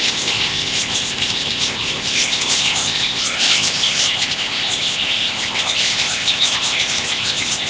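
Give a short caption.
Budgerigars chattering and chirping, a dense, continuous twitter, over a steady low hum.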